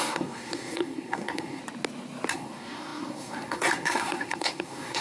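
Handling noise: scattered light clicks and taps as a phone camera is moved about, with the loudest knock about three and a half seconds in and a quick run of taps after it.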